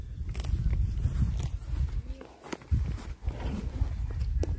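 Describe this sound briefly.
Footsteps walking across grass, with uneven low rumbling handling noise on the camera microphone.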